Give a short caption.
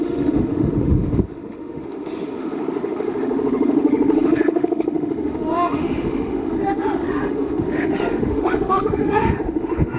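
The bamboo bow hummer (guangan) strung across the top of a large Balinese bebean kite, droning steadily in the wind with its pitch wavering slightly.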